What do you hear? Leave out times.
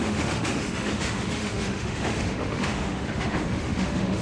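Freight train's covered hopper cars rolling past close by: a steady rumble of steel wheels on rail with a constant run of clicks and clacks as the wheels pass over the track.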